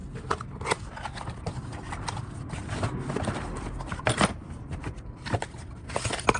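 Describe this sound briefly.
Cardboard box being opened and a tablet stand's parts pulled out of it by hand: an irregular run of sharp cardboard rustles and clicks.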